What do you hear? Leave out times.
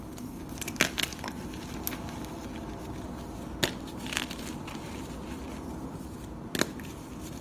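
Bare hands crushing and squeezing blocks of gym chalk coated in charcoal powder in a plastic bin.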